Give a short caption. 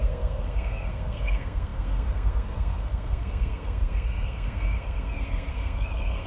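Small birds chirping in clusters of quick notes.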